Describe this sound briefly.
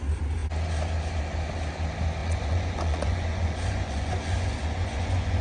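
John Deere 7450 self-propelled forage harvester's diesel engine idling, a steady low rumble.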